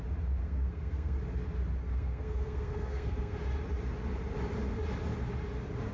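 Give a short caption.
Toronto subway car running between stations, heard from inside: a deep, steady rumble of wheels on track, with scattered clicks.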